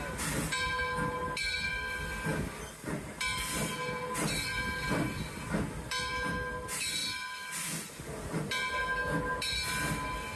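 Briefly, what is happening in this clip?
Arcade & Attica steam locomotive #18, an Alco 2-8-0, working with its train.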